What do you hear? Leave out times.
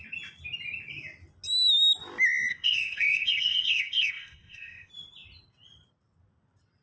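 Oriental magpie-robin (kacer) singing: three bouts of quick, varied, high phrases, separated by short pauses.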